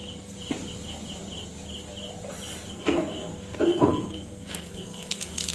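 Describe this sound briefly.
Fenugreek seeds frying in hot oil in a kadhai.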